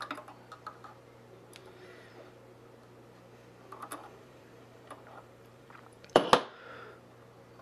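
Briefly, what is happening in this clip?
Soldering work on a turntable's tonearm circuit board: scattered small clicks and taps of the iron against the board and wires.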